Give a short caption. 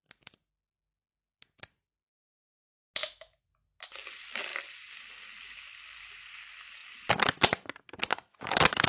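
ASMR trigger sounds made along with hand gestures.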